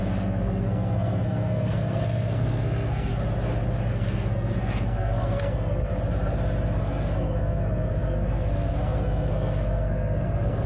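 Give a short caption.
Steady drone of the pump machine that feeds the lightweight concrete fill through the hose, running without a break, with a few faint sharp clicks.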